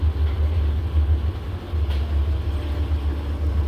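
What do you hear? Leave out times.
Inside an Iveco Urbanway city bus under way: a steady deep rumble from the engine and the road.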